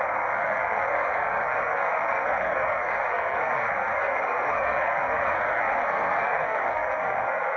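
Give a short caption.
Steady hiss and rush from a mini flying wing's onboard FPV camera microphone, carried over the analog video link, with no clear motor tone standing out.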